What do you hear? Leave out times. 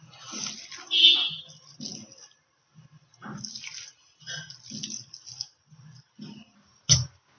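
A steel spoon scraping and knocking inside a stainless-steel mixer-grinder jar as wet fish paste is scooped out, with soft wet squelches.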